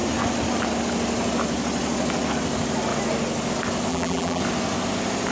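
A steady machine hum over a constant hiss, with a few faint scattered clicks; the hum fades out near the end.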